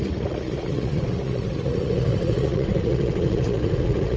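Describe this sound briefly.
Steady engine and drivetrain rumble of a 2009 Nova Bus city bus under way, heard from inside the cabin along with road noise.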